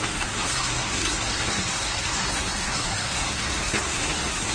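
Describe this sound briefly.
A stream of well water pumped straight from a borehole pours from a pipe and splashes steadily onto the surface of a koi pond as it fills.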